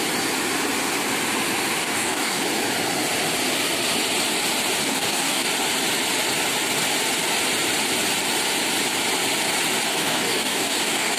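A small weir waterfall, its water pouring over the weir and churning into the pool below with a steady rush.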